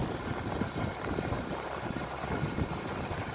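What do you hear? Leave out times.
A vehicle running along a road, heard from on board: a steady engine and road rumble.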